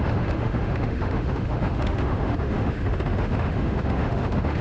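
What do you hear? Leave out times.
Loud, steady wind noise on the microphone of a camera riding on a moving motorcycle, mixed with the motorcycle's engine and tyre noise at road speed.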